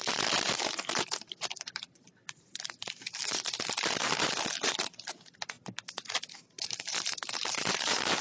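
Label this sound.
foil wrapper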